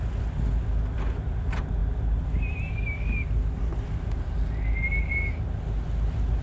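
A tugboat's diesel engine runs with a steady low rumble, with wind on the microphone. Three short high whistles, each under a second, sound over it, and there is a single sharp click about one and a half seconds in.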